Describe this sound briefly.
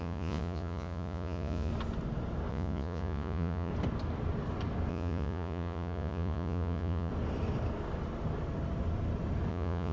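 Mercedes-Benz Actros truck's diesel engine running at low revs as the truck rolls slowly over a weighbridge, heard from inside the cab.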